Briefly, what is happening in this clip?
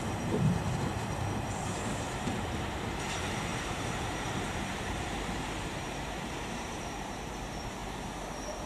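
Railway coaches of a charter train rolling past along a platform, wheels clicking over the rail joints.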